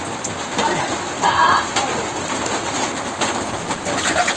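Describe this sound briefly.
A hand squelching and sloshing through buttermilk in a clay pot while scooping out hand-churned butter.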